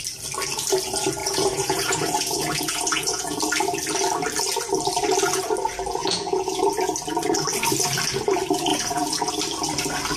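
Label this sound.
water tap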